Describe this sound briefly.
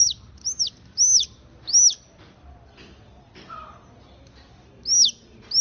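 Chick peeping.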